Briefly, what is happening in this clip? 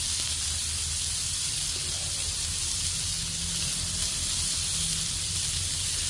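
Beef smash patties and chopped onions sizzling steadily on a hot flat-top griddle, with a low steady hum underneath. A metal spatula scrapes under the patties to flip them.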